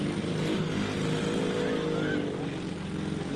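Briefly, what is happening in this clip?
Motorcycle engine revved hard and held at high revs, its rear wheel spinning in the pool water and throwing up a tall spray with a steady hiss. The revs waver throughout, drop.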